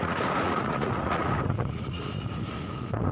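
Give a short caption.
Wind rushing over the microphone of a moving motorcycle, over its steadily running engine and a steady high whine.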